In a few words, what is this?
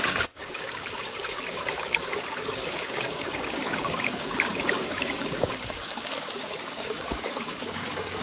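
water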